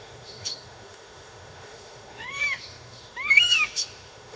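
Calls of a bird of prey during a confrontation between a juvenile northern goshawk and a common buzzard: one short call that rises and falls in pitch about two seconds in, then a louder burst of two or three overlapping calls about a second later. A short high chirp comes just under half a second in.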